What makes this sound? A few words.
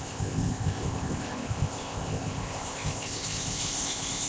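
machine hum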